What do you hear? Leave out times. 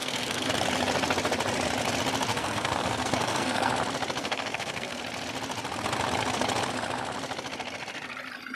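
Engine of a pontoon sand-suction machine running steadily with an even pulsing hum, while a wet sand-and-water slurry gushes from its discharge pipe into a steel dump-truck bed.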